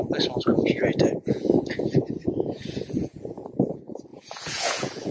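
Indistinct voice, too low to make out words, with a short burst of hiss about four and a half seconds in.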